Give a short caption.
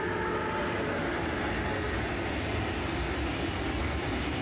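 Freight train hauled by a Siemens Smartron class 192 electric locomotive passing close by.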